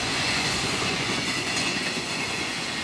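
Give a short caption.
Container freight train passing close by at high speed, its wheels clattering and rumbling.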